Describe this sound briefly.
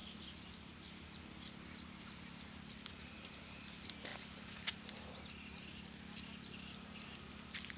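Insects trilling in one steady high-pitched tone, with a few faint chirps above it.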